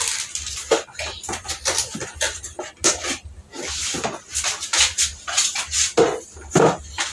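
Cardboard box and packaging being handled: irregular rustling, scraping and light knocks, with two louder knocks near the end.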